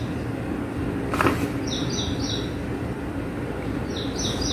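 A small bird chirping in two quick runs of three or four high chirps, over a steady low background hum. There is a single soft knock about one and a half seconds in.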